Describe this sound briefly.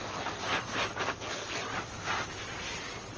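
Garden hose spray nozzle spraying water over a personal watercraft's hull and seats in a steady hiss, rinsing off salt after a ride in salt water.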